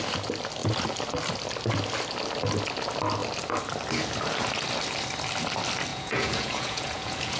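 Shrimp and potatoes in coconut-milk curry sizzling in a metal wok on the stove. A wooden spatula stirs them and knocks and scrapes against the pan in irregular strokes.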